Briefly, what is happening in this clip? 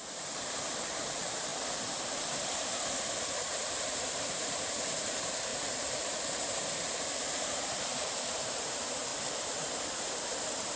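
A mountain creek rushing over rocks and small cascades.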